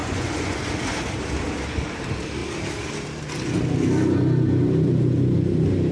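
A motor vehicle engine running amid street noise; about three seconds in it grows louder and settles into a steady hum.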